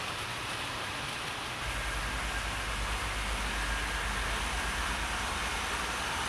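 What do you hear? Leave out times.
00 gauge model trains running on their track: a steady hiss of motors and wheels.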